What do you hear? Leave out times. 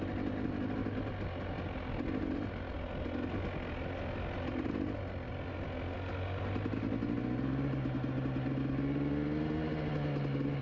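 GasGas EC 300 two-stroke enduro motorcycle engine running at low, steady revs as the bike rolls slowly.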